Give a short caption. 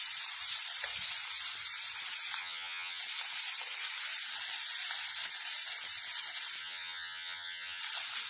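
Bacon rashers frying in a metal mess tin on a small gas canister stove: a steady sizzle that grows a little louder as more rashers go into the tin.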